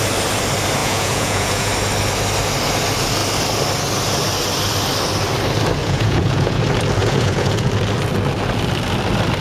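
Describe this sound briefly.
Rain falling on a car's windscreen and roof, heard inside the moving car, over a steady low drone of tyres on the wet road and the engine.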